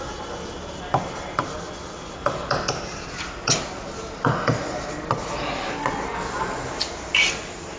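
Someone writing by hand: a run of short taps and scratchy strokes, a few clicks standing out, between which it stays faint.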